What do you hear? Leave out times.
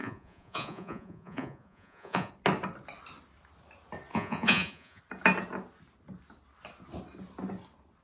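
Tableware clinking: forks and spoons tapping on china plates and tea glasses knocking on glass saucers, in irregular sharp clinks with short gaps.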